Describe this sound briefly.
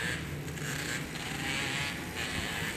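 Road traffic: cars passing one after another, over a steady low hum.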